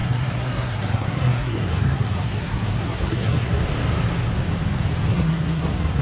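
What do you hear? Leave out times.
Steady loud low rumble of motor vehicles running, with a broad hiss above it and no distinct events.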